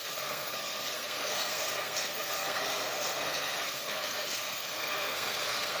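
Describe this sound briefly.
Oxy-fuel cutting torch flame hissing steadily as it heats a wrapped steel collar to glowing. The hiss swells and eases a few times as the torch is moved.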